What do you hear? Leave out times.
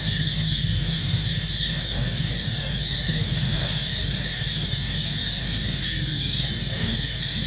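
Steady insect chorus droning at a constant high pitch, with a low steady hum underneath.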